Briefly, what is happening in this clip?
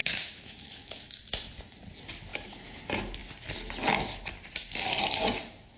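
Cavolo nero (black kale) leaves being torn by hand from their tough central ribs: a string of crinkling, ripping rustles, one after another.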